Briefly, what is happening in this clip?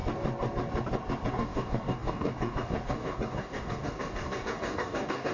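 Exhaust chuffing from narrow-gauge steam locomotive No. 463, a K-27 2-8-2, working along the line in a quick, regular beat.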